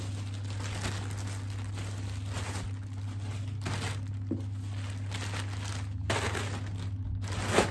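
Thin clear plastic packaging bags crinkling and rustling as they are handled, in a series of irregular bursts with the loudest crinkle near the end.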